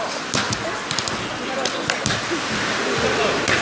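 Volleyball struck by players' hands and forearms during a rally: three sharp slaps of the ball, roughly a second and a half apart, over faint voices.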